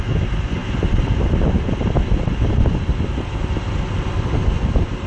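Helicopter flying away, its rotor and engine heard as a low, fluttering rumble mixed with wind buffeting on the phone's microphone.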